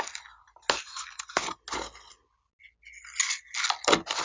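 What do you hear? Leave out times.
Silicone pop-it fidget toy being pressed.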